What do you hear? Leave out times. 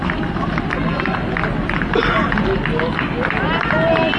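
A crowd of spectators talking and calling out, several voices overlapping, with frequent short sharp taps mixed in.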